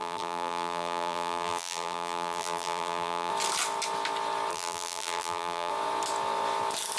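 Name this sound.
sander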